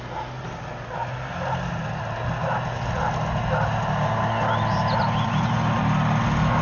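Snowmobile engine running steadily, its hum growing louder as the machine approaches through brush.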